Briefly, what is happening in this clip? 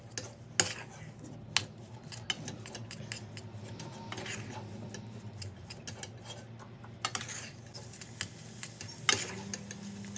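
A metal spoon stirring and scraping thick choux dough in a stainless steel saucepan as the flour paste cooks on the stove. It clinks and knocks irregularly against the pan, with a few sharper knocks, over a low steady hum.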